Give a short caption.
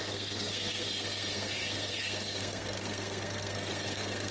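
Small metal lathe running, a steady motor hum with a high hiss as the tool cuts a brass bar.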